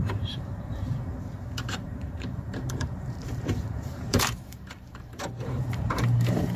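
Clicks, rattles and knocks of metal and plastic parts as the sliding door's latch mechanism and its cable clips are worked loose by hand, with a sharp clack at the start and a louder knock about four and a half seconds in. A low hum rises in the last two seconds.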